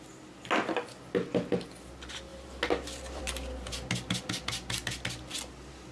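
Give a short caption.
An ink blending tool dabbed rapidly through a plastic stencil onto paper.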